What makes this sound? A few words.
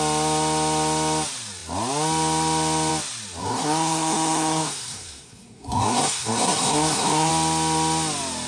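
pole pruner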